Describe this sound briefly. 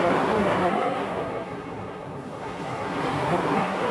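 Small sea waves breaking onto a stony beach.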